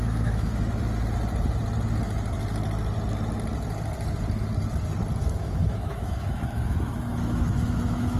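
Ford 9N tractor's four-cylinder flathead engine running steadily as the tractor is driven, backing up and then pulling forward. There is a single knock about five and a half seconds in, and a steadier, higher hum for the last few seconds.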